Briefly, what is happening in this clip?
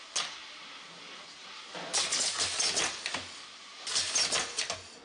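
Brush tufting machine setting tufts of bristles into the holes of a round perforated brush plate.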